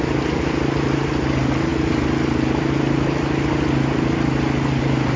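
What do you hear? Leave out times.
Quad ATV engine running steadily as the machine drives through a shallow, rocky river.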